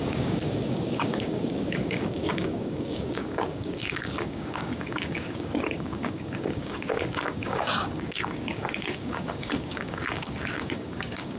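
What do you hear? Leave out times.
Close-miked chewing and mouth sounds of someone eating chocolate and green tea crepe cake, with a fork cutting into the cake. Sharp small clicks run throughout.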